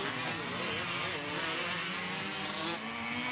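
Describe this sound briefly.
Several small 50cc two-stroke motocross bikes racing, their high-pitched engines revving up and falling back over and over as they pass and change gear.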